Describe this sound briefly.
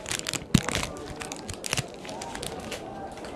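Paper wrapper and backing of an adhesive bandage being torn and peeled by gloved hands.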